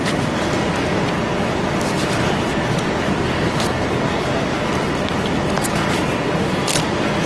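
Elastic elbow wrap being wound tightly around an arm: a few faint, light clicks and rustles over a steady background hiss.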